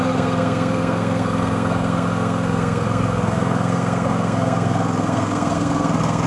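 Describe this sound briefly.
Engine of a tracked mini dumper running steadily as it crawls through mud.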